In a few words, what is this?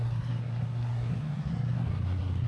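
vehicle engine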